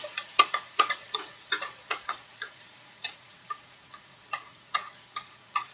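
Metal ladle clinking and scraping against a bowl over a wok as soy sauce is tipped out: a quick run of sharp ticks, about four a second at first, thinning to single clinks later on.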